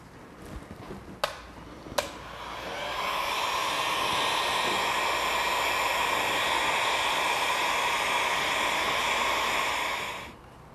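Heat gun blowing hot air onto the phone's glass back cover to soften its adhesive: a steady rushing hiss that builds up over a second starting about two and a half seconds in and cuts out near the end. Two sharp clicks come just before it starts.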